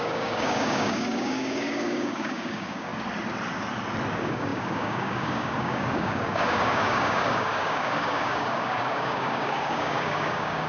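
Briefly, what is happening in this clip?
1966 Chevrolet Chevelle SS's V8 engine and exhaust accelerating away, the engine note rising again and again as the car pulls off and drives down the road.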